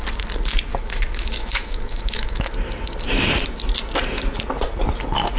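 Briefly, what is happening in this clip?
Close-miked eating of marinated raw shrimp: biting, chewing and crunching through the shells in dense, rapid clicks and crackles, with a few longer sucking sounds now and then.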